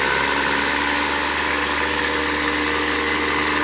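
New Holland T6080 tractor's diesel engine running steadily under load as it drives past towing a slurry tanker.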